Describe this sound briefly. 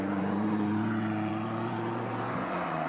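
Loud supercar engine running under way with a steady, slowly drifting note.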